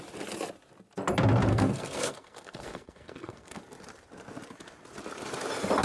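Plastic sack rustling and crinkling as it is handled and opened, with a loud rustle about a second in and another building up near the end.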